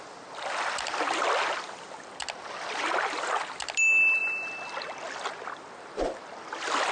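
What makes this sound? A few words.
water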